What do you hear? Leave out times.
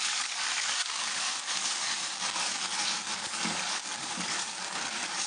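Onions, garlic and roughly ground tomatoes sizzling in hot oil in a steel pot, stirred with a spatula: a steady frying hiss as the masala base cooks.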